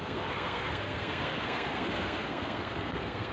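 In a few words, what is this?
waves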